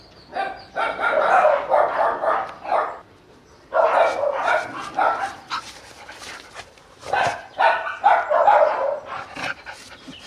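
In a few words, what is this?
dog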